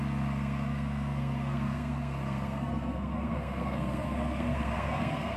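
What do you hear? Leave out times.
Gehl 7810E skid steer loader's turbocharged engine running steadily.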